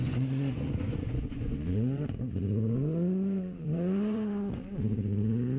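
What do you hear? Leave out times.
Rally cars, among them a Subaru Impreza and a Skoda Fabia R5, driven flat out one after another on muddy gravel stages. The engines rev high and drop sharply at each gear change as the cars pass, with the sound changing abruptly a few times between cars.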